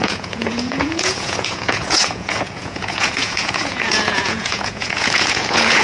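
Gift-wrapping paper crinkling and tearing in the hands as a present is unwrapped, with many irregular sharp crackles.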